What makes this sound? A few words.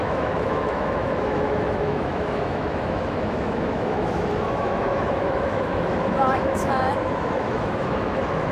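dog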